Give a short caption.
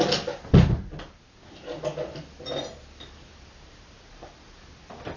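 Newspaper rustling as it is folded and put away.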